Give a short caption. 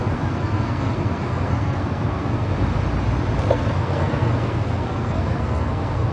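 Steady low rumble of distant traffic.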